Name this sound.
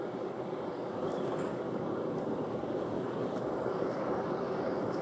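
gas forge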